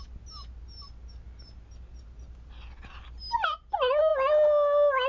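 Maltese dog giving a string of short, high, squeaky whimpers that fade away. About three and a half seconds in it breaks into a long howl that rises and then holds steady. It is a lonely howl, which the owner puts down to the dog missing his family.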